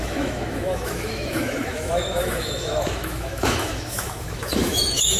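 Indistinct voices talking in a large hall, with one sharp tap of a table tennis ball bouncing about three and a half seconds in.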